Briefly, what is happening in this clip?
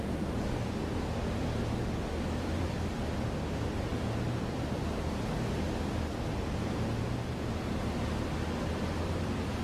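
Steady loud rush of the dyno's large cooling fan and the car turning the rollers, with the low hum of the Twingo's turbocharged Renault F4R four-cylinder held at a steady speed underneath.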